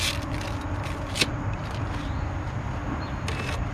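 A rod, reel and gear being handled on a bass boat's deck: a few short rustles and clicks over a steady low rumble.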